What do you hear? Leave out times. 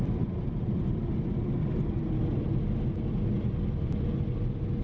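Claas Lexion combine harvester engines running.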